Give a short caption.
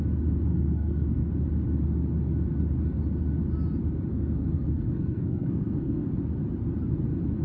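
Passenger plane's engines droning steadily as heard in the cabin during the climb after takeoff: a loud low hum with a deep steady tone under it.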